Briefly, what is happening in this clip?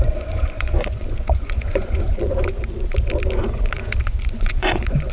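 Underwater sound picked up by a camera below the surface over a coral reef: a low, muffled water rumble with frequent small clicks and crackles, and muffled wavering tones that come and go.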